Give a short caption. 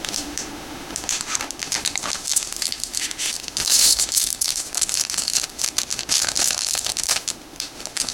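Foil wax-pack wrapper of a 1992 Donruss baseball card pack being torn open and crinkled by hand.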